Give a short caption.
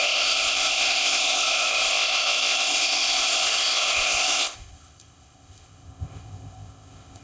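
Graco Ultimate cordless handheld airless paint sprayer spraying liquid masking onto window glass: a steady pump buzz under a hissing spray. It runs in two long trigger pulls.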